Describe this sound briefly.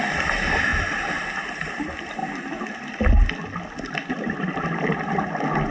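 Underwater sound of scuba diving.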